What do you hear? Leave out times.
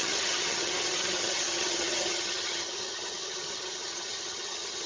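A small electric power tool running with a steady whine.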